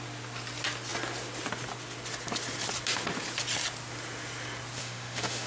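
Paper and card rustling with scattered light clicks and taps, as stickers and a business card are handled; busiest about halfway through. A steady low hum runs underneath.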